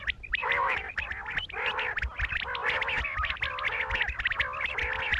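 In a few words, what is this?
quail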